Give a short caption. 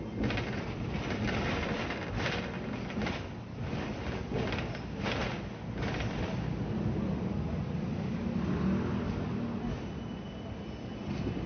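Hong Kong double-decker tram running along its street rails, heard from the upper deck.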